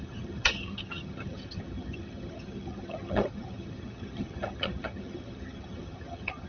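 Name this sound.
circuit board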